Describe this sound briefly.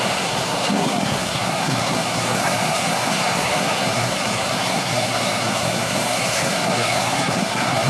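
Fordson Dexta tractor engine running at a steady, even pitch while pulling a disc harrow.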